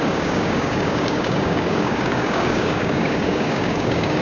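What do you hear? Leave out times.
Steady distant engine drone of a large container ship moving slowly out of harbour, under an even background noise.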